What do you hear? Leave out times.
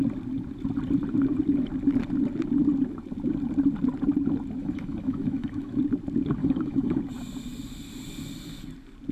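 Scuba diver breathing through a regulator underwater.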